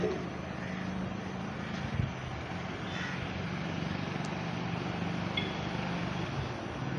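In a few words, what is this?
engine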